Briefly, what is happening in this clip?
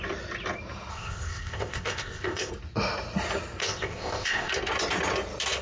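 Hand ratchet wrench clicking in short, irregular bursts as it turns a socket on the bolts that hold a motorcycle's rear fender.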